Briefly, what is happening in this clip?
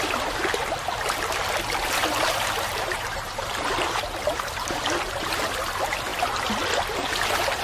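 Steady sound of running water, like a flowing stream, rising and falling slightly in level, used as the background bed of a subliminal audio track.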